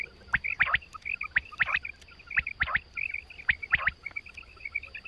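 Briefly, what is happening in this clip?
Quail calling over and over.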